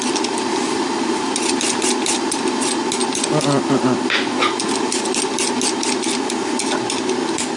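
Kitchen knife tapping and clicking against a cutting board as watermelon is sliced into pieces: quick, irregular taps that grow thicker about halfway through, over a steady background hum.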